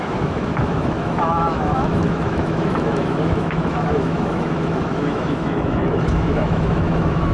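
Distant twin-engine jet airliner on its takeoff roll at takeoff power, heard as a steady low rumble with a low hum running through it.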